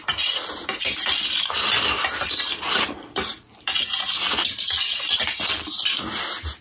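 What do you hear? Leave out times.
Eating utensils clinking and scraping against bowls as spicy noodles are eaten quickly.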